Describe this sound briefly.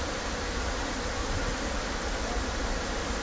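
Floodwater released through a hydroelectric dam's open spillway gates, pouring down a rocky rapids channel: a steady, loud rushing with a deep rumble underneath.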